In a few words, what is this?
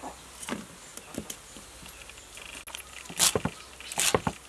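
food preparation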